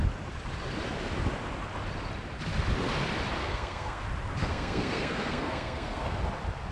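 Small waves washing up a sandy beach. The hiss swells and eases several times, with wind buffeting the microphone.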